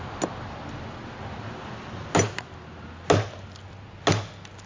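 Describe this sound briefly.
Thick-stock Schrade Bolo machete chopping into a standing tree trunk: a few light taps.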